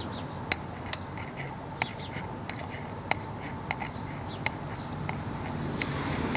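Sharp, irregular clicks and light metallic ticks as a downhill mountain bike's crank and pedal are worked on by hand, over steady outdoor background noise that grows louder near the end.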